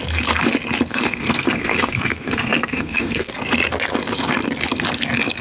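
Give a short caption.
Close-miked eating: biting into a whole cheese gimbap (seaweed-wrapped rice roll) dipped in tteokbokki sauce and chewing it, many small wet clicks of the mouth and food in a steady run.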